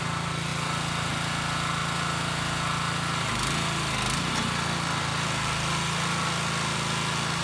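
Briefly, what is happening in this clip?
The small gas engine of a Harbor Freight towable trencher running steadily.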